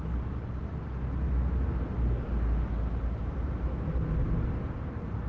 Trowell, UK - 0ver the M1 ...
Over the M1 ... on the walkway over the M1 that joins the services at Trowell ... Olympus LS 11 integral mics ... footsteps ... conversations ... traffic ...
Nottingham, UK, 15 May 2017, 14:00